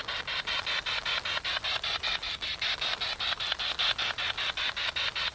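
Spirit box sweeping through radio stations: rapid, evenly spaced chopped bursts of static, about seven a second, with no voice coming through.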